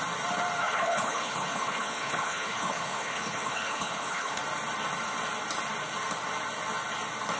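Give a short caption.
A large audience applauding steadily.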